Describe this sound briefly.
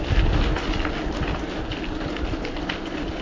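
Mountain bike being ridden: a steady hum from the rolling tyres, with wind rumbling on the microphone and scattered small clicks and rattles from the bike.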